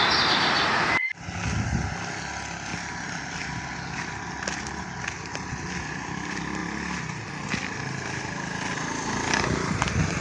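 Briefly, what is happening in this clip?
Outdoor ambience: a steady rushing noise with short bird chirps now and then.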